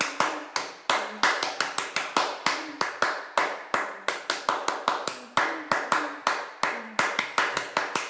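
One person clapping hands in a fast, uneven rhythm, about four claps a second with occasional short gaps.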